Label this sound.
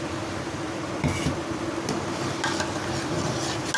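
pot and spoon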